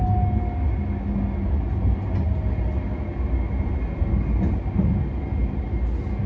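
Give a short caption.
Running sound of a Sapporo streetcar A1100 low-floor tram heard from inside the car.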